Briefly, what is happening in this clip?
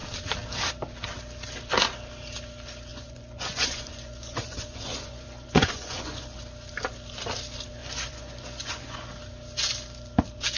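A small hand cultivator's metal tines scratching and raking through moist worm compost and shredded paper bedding in short, irregular strokes, turning the bin to aerate it.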